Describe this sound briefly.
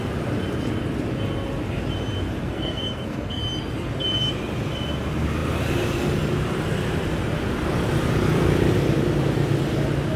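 Street traffic going by steadily.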